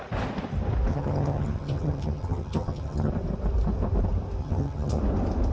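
Heavy rain with a deep, continuous rumble of thunder, with scattered sharp drop ticks over the top. It cuts in abruptly and stays loud.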